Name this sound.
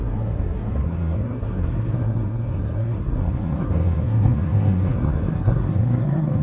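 car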